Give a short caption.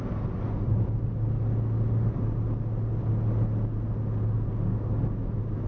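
Hyundai Elantra car driving, with steady engine and road noise.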